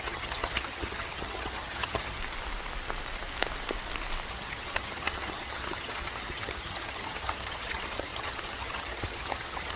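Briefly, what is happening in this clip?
Steady rain.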